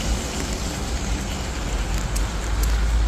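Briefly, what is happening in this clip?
Rain on a city street with traffic: a steady hiss of rain and tyres on wet pavement.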